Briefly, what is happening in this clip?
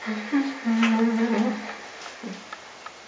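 A woman humming softly under her breath: a short rising note.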